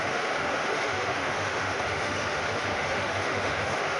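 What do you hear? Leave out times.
Heavy tropical downpour, a steady hiss of rain falling on the ground and a corrugated roof.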